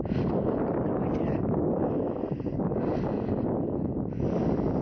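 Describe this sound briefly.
Wind buffeting the microphone: a loud, continuous rumble that swells and eases.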